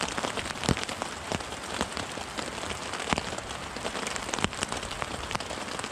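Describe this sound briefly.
Rain falling on a tarp overhead: a steady hiss with many irregular sharp drop hits.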